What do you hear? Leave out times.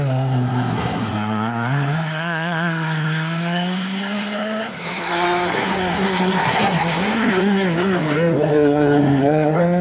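Rally cars at full speed one after another, among them an Abarth 124 Rally and a Citroën C3. Their engines rev hard and drop back again and again through gear changes and braking.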